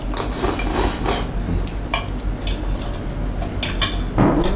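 Noodles slurped off a fork for about a second, then metal forks scraping and clinking against a baking dish in short scattered clicks.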